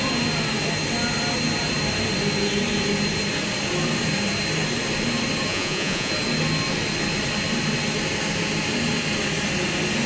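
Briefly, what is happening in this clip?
Saeyang micromotor handpiece driving a rotary FUE punch, running steadily with a constant thin high whine over a hiss as it cores out beard follicles.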